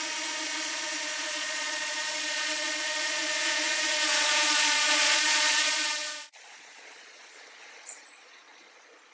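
Small quadcopter drone hovering close by, its propellers giving a steady high whine that grows louder as it nears. About two-thirds of the way in the whine cuts off suddenly as the motors stop.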